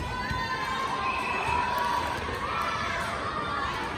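Teenage girls' volleyball players shouting and cheering together, several drawn-out high calls overlapping, as a point is won.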